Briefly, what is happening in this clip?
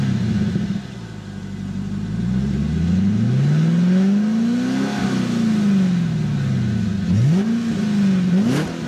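Supercharged 6.2-litre LSA V8 of a 2015 Cadillac CTS-V Coupe revved in neutral through its dual exhaust, with the supercharger whining over the engine. It runs a string of quick blips, each rising and falling back.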